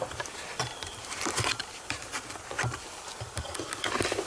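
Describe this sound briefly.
Horse walking through dry fallen leaves: irregular hoof steps crunching and rustling the leaf litter, with a few sharper knocks among them.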